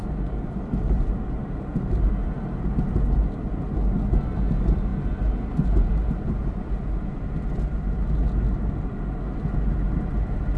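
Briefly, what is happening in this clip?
A car driving on a gravel road, heard from inside the cabin: a steady low road rumble and tyre noise, with small scattered clicks.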